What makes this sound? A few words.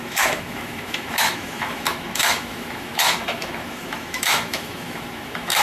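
toy playset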